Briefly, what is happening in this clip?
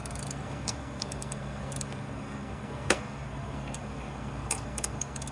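Metal tool clicks and clinks as the disc rotor's lockring is threaded onto the hub and tightened with a Park Tool torque wrench.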